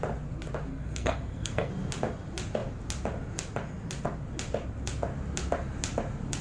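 Jump rope skipping: sharp taps in a steady rhythm, about two a second, as the rope strikes the floor and the skipper lands.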